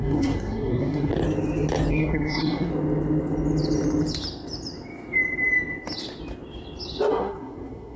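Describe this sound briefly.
Quaker parrots calling.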